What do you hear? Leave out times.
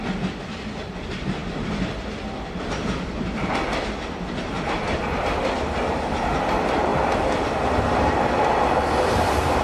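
A JR Shikoku limited express train arriving at a station platform.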